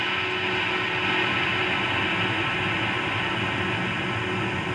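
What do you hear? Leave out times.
A steady hiss with a faint, even hum under it, slowly fading.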